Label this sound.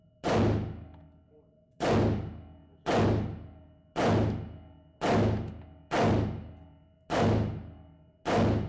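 rifle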